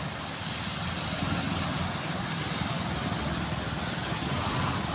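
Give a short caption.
Water rushing over a lake's overflow weir and across a flooded road, mixed with motorbike and truck engines driving through the shallow water.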